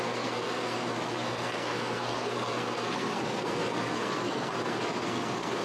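Four Winds hot tub's jets running on pump one, the water churning and bubbling steadily.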